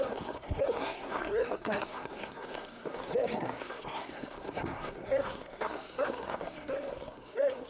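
A dog giving short barks, about ten of them spread over some eight seconds, with footsteps on gravelly ground.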